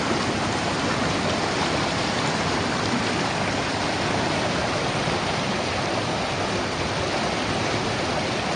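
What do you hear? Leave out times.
Mountain stream rushing over and between boulders in small white-water rapids, a steady, even rush of water.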